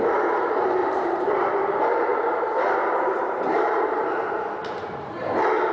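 A dog barking and yipping in a rapid, nearly unbroken string, with louder surges every second or so.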